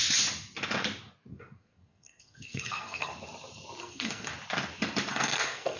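Handling noise from objects being moved on a table: a loud, sharp noisy burst at the start and another about a second in, then after a short pause a few seconds of irregular noisy handling, loudest near the end.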